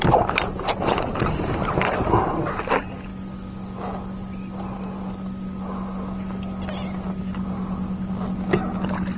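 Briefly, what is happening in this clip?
A hooked bass splashing at the surface as it is played alongside a kayak and netted, with scattered knocks of gear on the hull.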